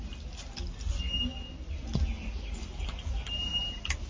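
Raw chicken pieces set into a dry, empty metal karahi: a few scattered soft knocks of meat and bone against the pan. Short bird chirps sound twice in the background.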